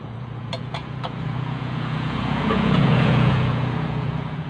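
A motor vehicle passing by: a low rumble that swells to its loudest about three seconds in and then fades. A few light clinks of a spatula against a wok come near the start.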